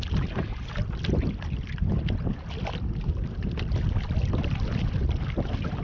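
Wind buffeting the microphone in a steady rumble, with water splashing and short knocks as a hooked fish thrashes at the surface beside a kayak.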